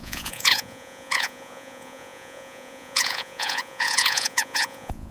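Glass jar being handled and its metal screw lid worked off: a few short squeaky scrapes about half a second in, then a busier cluster of scraping and clinking about three to four and a half seconds in.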